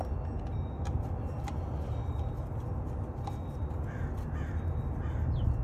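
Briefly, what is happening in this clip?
Scattered light clicks of a hand tool loosening fasteners on the engine, over a steady low outdoor rumble, with a bird cawing.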